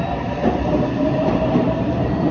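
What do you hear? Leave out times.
Meitetsu 2200 series electric train pulling out of the platform. Its motors give a whine that slowly rises in pitch as it speeds up, over the rumble and clatter of the wheels, and it grows louder.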